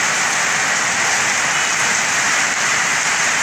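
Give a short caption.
Heavy tropical storm rain: a steady downpour falling on the street and pavement, an even, unbroken rush of noise.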